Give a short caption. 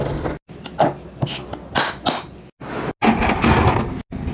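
Restocking sounds: plastic snack packages and cartons knocking and clicking as hands set them into a clear plastic organizer bin, many quick irregular taps.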